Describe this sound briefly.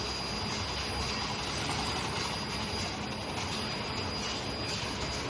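Steady loud machine din of a running steel-bar induction heating furnace line, with the bar feed conveyor and pinch rollers working.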